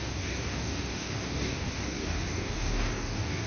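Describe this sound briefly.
Loud, steady rush of a large waterfall's falling water, an even noise with no break.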